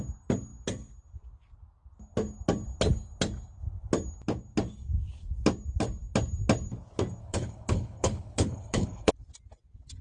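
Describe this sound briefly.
Hammer driving nails through a metal joist hanger into a timber beam.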